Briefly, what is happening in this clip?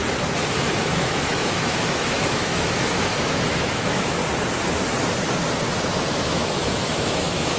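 Steady rush of a waterfall and white water pouring through a rocky gorge.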